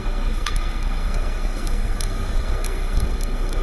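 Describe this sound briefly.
Timber truck's diesel engine idling steadily.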